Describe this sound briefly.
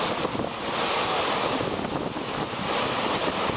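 Storm surf in a hurricane: wind-driven waves breaking and churning against a dock, as a steady roar, with gusting wind buffeting the microphone.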